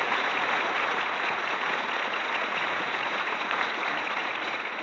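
Studio audience applauding, many people clapping at once, heard on an old radio broadcast recording.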